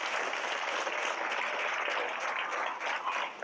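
Audience applauding: many hands clapping together in a dense, steady wash of claps.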